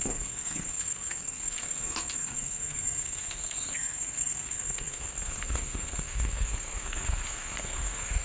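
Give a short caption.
Steady high-pitched drone of insects.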